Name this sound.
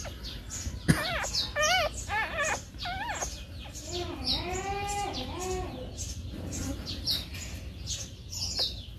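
puppy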